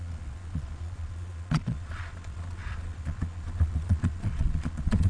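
Computer keyboard typing: a run of quick key taps from about three seconds in, after a single sharp click a little before two seconds, over a steady low hum.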